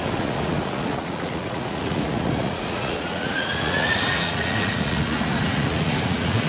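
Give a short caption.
Aircraft jet engines: a steady rushing roar.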